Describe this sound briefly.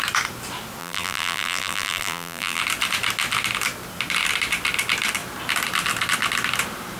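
XOX70 tenkeyless mechanical keyboard with an aluminium plate and Guaiguai switches being typed on.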